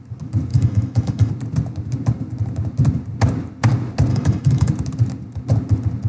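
Typing on a computer keyboard: a quick, uneven run of key clicks, with two louder key strikes about three seconds in.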